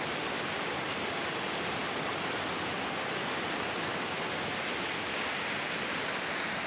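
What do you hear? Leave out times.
Mountain river rushing over boulders in white-water rapids.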